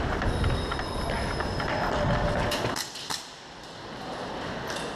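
Rumble of movement and footsteps on a body-worn camera as an airsoft player runs, with scattered sharp clicks. About three seconds in comes a cluster of sharp snaps, and the rumble drops away.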